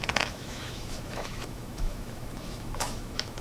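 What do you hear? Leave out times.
Pages of a hardback book being turned and smoothed by hand: several short papery rustles and slides.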